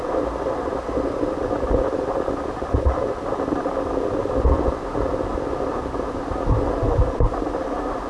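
Steady hum of indoor background noise, with a few low thuds and one sharper knock about seven seconds in.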